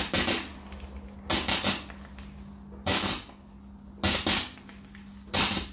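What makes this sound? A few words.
welder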